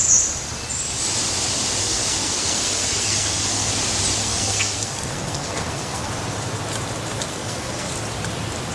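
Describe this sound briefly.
Spring woodland ambience.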